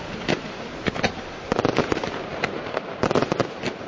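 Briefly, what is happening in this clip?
Aerial fireworks display: a dense run of shell launches and bursts with crackling.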